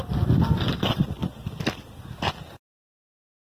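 Light footsteps on gravel and a few faint knocks from a wooden board being picked up and handled, then the sound cuts off abruptly to silence near the end.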